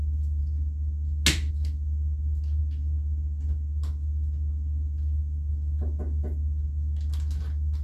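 Hand shears snipping woody antler reishi stems. One sharp snap about one and a half seconds in, then faint clicks and rustles as the mushrooms are handled, over a steady low hum.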